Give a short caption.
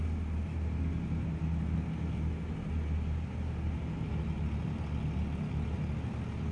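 A tractor-driven wheat thresher running steadily: the tractor engine drones under load as it drives the threshing drum and straw blower.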